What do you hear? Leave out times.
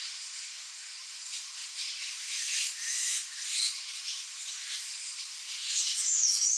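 Palm tanager calling: high, squeaky chirps in scattered runs.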